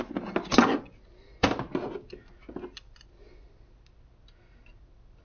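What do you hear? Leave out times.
Metal hand tools (screwdriver and wrench) clinking and scraping against a GY6 scooter engine's valve adjuster while the valve lash is being set.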